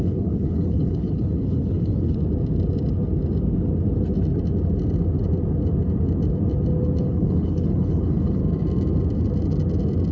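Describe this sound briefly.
Airbus A320-200 jet engines at takeoff thrust, heard from inside the cabin over the wing: a loud, steady, unbroken noise through the takeoff roll, lift-off and initial climb.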